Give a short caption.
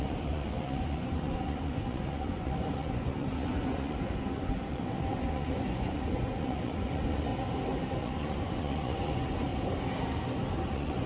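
Electric double-deck commuter trains running through a rail junction: a steady rumble of wheels on track.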